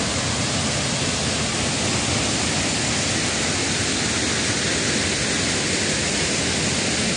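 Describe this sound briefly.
Steady rush of the Odaki waterfall's falling water, running in unusually high flow after heavy rain.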